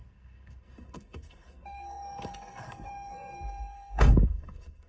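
A 2022 Toyota RAV4's 2.5-litre four-cylinder engine being started: a steady tone for about two seconds, then a short, loud low rumble about four seconds in as the engine cranks and fires.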